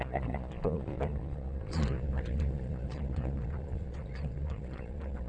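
Boat engine running steadily, a low drone, with scattered light ticks and knocks over it.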